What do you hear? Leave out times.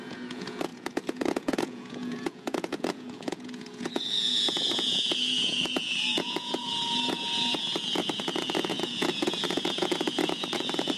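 Fireworks finale barrage: shell bursts and crackling in rapid succession, one over another.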